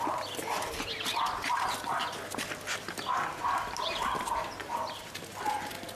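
West Highland white terrier puppies giving short, high yips and whimpers, one every second or so, with light clicking and tapping among them.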